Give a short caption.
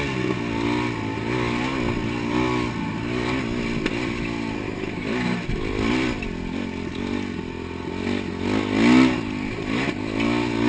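Dirt bike engine being ridden hard, its pitch rising and falling over and over as the throttle is opened and closed, with a few sharp knocks along the way.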